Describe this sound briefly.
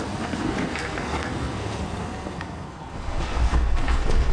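Outdoor field ambience with scattered light rustles and clicks of people moving about and handling gear.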